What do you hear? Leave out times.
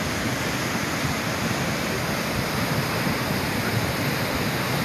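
Flash-flood water rushing down a creek bed, a steady, loud rush of muddy water.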